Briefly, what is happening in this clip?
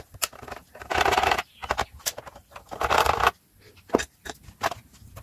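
Handling noise from a plastic-cased voltage stabilizer being moved and turned over: scattered clicks and knocks.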